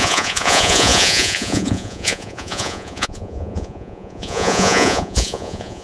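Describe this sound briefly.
Plastic multipack wrap crinkling and rustling in irregular bursts as bottled water is pulled out and handled.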